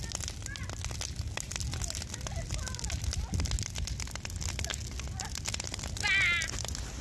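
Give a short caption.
Large bonfire of wooden pallets and branches burning hard, with dense, continual crackling and popping over a low rumble of flames.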